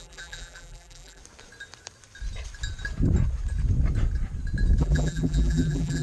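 Bell on a springer spaniel's collar tinkling as the dog works the cover. From about two seconds in, a loud low rumble on the microphone covers much of it.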